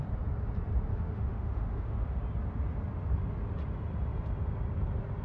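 A small fishing boat's inboard engine runs with a steady low rumble and a faint even hum as the boat motors slowly across a calm harbour.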